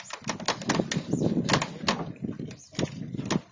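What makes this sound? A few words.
fishing boat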